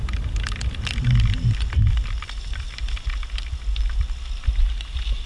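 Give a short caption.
Riding noise from a bicycle: wind rumbling on the microphone under a constant crackle of sharp ticks and rattles from the bike on the road.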